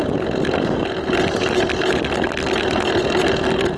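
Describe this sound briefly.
Bicycle rolling along a paved path: a steady rush of tyre and wind noise, with frequent rattling clicks from the bike as it goes over the surface.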